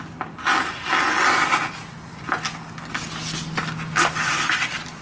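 Scissors working a strip of 3M flashing tape and its paper backing: a hissing, scraping stretch lasting about a second, then a few sharp clicks of the blades.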